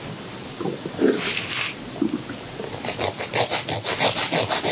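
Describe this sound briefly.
Nail file rasping across fingernails in quick back-and-forth strokes.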